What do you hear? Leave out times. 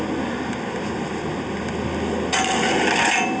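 Soap-shoe grind plates scraping on a ledge and a metal handrail.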